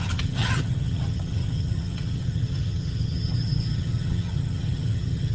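Zipper of a backpack pulled in two quick strokes, about half a second and half a second in, over a steady low hum.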